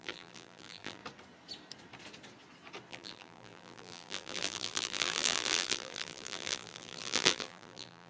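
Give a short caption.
Ragdoll kittens' claws scratching and clicking on the sisal and carpet of a cat tree as they climb, in scattered small scrapes.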